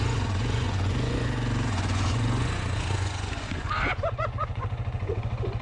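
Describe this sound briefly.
Falling water rushing steadily.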